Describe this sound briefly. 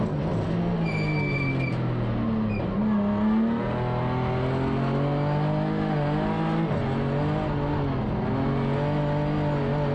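BMW M3 E36's straight-six engine heard from inside the cockpit, revving hard and climbing through the gears of its Drenth sequential gearbox, the revs dropping sharply at each quick shift.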